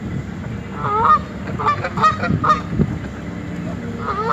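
Canada geese honking: about five loud, nasal honks, three of them in quick succession in the middle and one more near the end.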